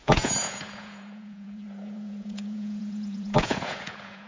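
Two shots from a Taurus 605 snub-nose revolver firing factory .357 Magnum 158-grain jacketed soft-point rounds in single action, about three seconds apart.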